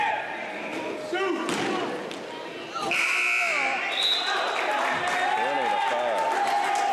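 Gym scoreboard horn sounding for about a second to end the quarter, amid voices and cheering in the hall.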